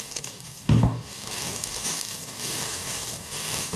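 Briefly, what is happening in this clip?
A white sack being gathered up and folded by hand, rustling and crinkling.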